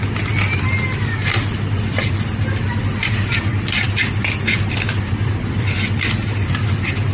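Small red-handled scissors snipping around a paper cut-out in faint, irregular snips, several in quick succession around the middle, over a low steady hum.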